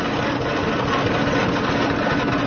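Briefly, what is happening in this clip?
Older John Deere two-cylinder tractor engine running steadily as the tractor drives across a field, its exhaust note loud and even throughout.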